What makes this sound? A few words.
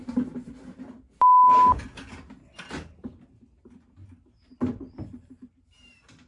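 censor bleep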